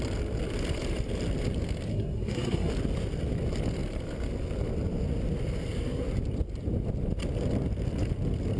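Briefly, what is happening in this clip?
Downhill mountain bike at speed on a dirt and gravel trail: a steady low rush of wind over the microphone mixed with the tyres rolling over the ground, with a few sharp knocks as the bike hits bumps.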